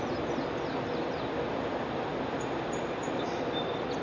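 Small birds chirping faintly: a quick series of short falling chirps, then higher, sharper chirps in the second half. Under them is a steady outdoor background hiss.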